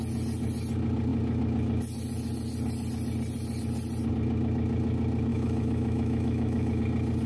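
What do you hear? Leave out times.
Airbrush spraying paint in repeated hissing bursts, about five.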